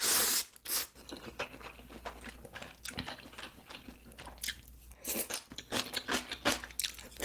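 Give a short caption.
A person eating instant ramen noodles close to the microphone.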